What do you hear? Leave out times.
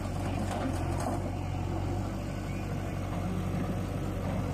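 Heavy diesel engine running steadily at low speed.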